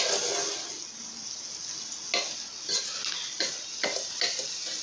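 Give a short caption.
Slotted wooden spatula stirring broccoli in a frying pan.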